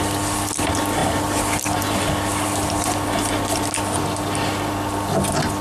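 A handful of light metal clicks and ticks as a thread-cutting die in its die stock is wound back off a freshly threaded 3/8-inch EN16T steel stud held in a bench vice, over a faint steady hum.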